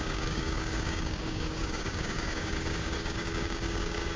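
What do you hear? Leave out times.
Motorcycle engine running at a steady pitch while being ridden, under heavy wind rumble on the microphone.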